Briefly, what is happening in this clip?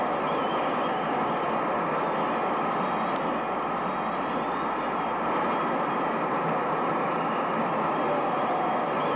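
A loud, steady rushing noise with no change in level.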